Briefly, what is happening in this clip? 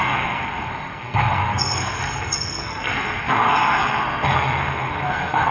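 Wallyball rally.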